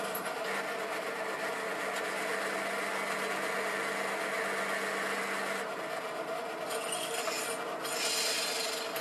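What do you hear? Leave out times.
Benchtop drill press running, its 9/64-inch bit drilling a hole.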